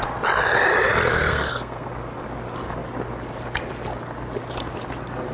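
A sharp knock as a soju shot glass is set down, then a loud breathy exhale of about a second after the shot. After that, only a few faint clicks of chopsticks against a bowl.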